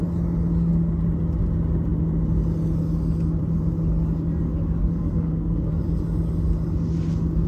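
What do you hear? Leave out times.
Cabin noise of a Boeing 737 jet airliner taxiing on the ground.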